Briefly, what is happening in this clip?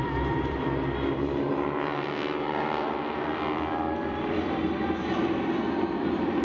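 Radial piston engines of a formation of North American T-6 Texan aerobatic planes, droning loudly as they fly overhead, the sound rising and falling in pitch as the aircraft pass and manoeuvre.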